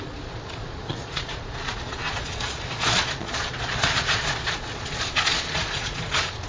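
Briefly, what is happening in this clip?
Sheets of paper rustling and crinkling as a printed document is leafed through and handled on a desk.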